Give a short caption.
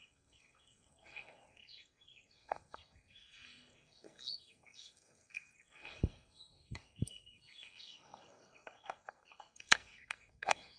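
Birds chirping over a faint, steady, high-pitched buzz.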